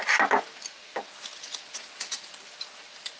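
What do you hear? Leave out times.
Light metallic clicks and clinks of a small spanner and the blowtorch's steel pipe fittings being handled on a wooden bench.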